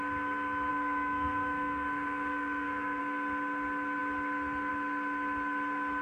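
ECO-250 inverter welding machine switched on and idling, its cooling fan running: a steady hum of several fixed tones over an even hiss. The machine is running normally after repair.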